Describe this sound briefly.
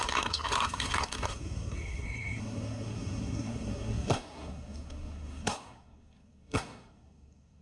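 A car tyre rolling over and crushing objects one after another, over a low rumble of the car. There is a string of single sharp pops and cracks, among them balloons bursting under the wheel.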